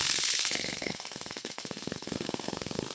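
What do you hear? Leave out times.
Electric-shock flashlight (stun torch) arcing between its electrodes.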